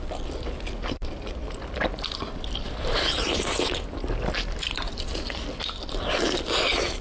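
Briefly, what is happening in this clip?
Close-miked biting and chewing of crispy, sauce-coated fried chicken: crunchy bites and moist chewing.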